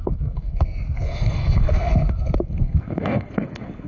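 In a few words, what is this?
underwater water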